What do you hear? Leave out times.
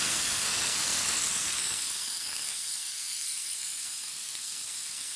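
Compressed gas hissing at the hose fitting of a large pneumatic cylinder.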